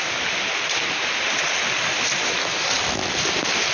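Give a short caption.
Steady rush of flowing water.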